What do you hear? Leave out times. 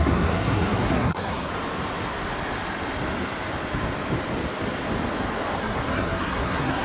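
Twin-engine wide-body jet airliner landing, its engines producing a heavy low rumble as it rolls out after touchdown.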